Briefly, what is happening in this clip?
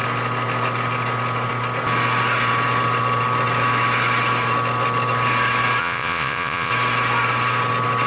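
Metal lathe running under power while a boring bar, fed by hand on the compound slide, cuts a 4-degree taper inside a pulley bore: a steady motor and gear hum with cutting noise.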